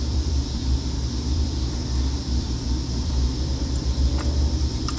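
Steady low rumble with an even hiss, and a few faint clicks near the end.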